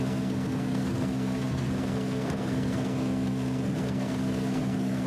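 Draco 1800 motorboat's Volvo Penta 4.3 V6 engine running at a steady cruising speed, its pitch unchanging, over a constant rush of wind and water.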